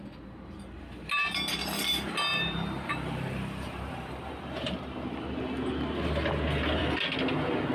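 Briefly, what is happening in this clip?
Metal tools clinking and knocking on a vehicle's front leaf-spring hardware during a broken-spring repair.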